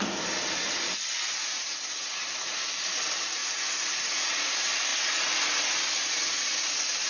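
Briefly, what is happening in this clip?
Cutting torch on a CNC gantry cutting machine hissing steadily as its gas jet cuts through steel plate.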